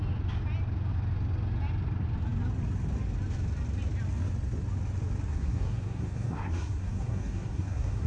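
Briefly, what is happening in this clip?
Long-tail boat engine running steadily under way, a loud low drone driving the boat along the canal.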